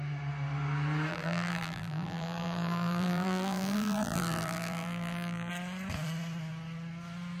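M-Sport Ford Puma Rally1 car accelerating hard past on a gravel stage, its turbocharged 1.6-litre four-cylinder engine rising in pitch. It upshifts twice, about three and a half and five and a half seconds in, with a short sharp crack at each shift, then runs slightly quieter as it pulls away.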